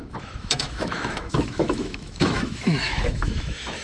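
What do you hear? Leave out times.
Handling noise in a small aluminum boat while a landed northern pike is held: repeated knocks and bumps on the hull and gear, and rubbing on the body-worn camera, with short falling squeaks scattered throughout.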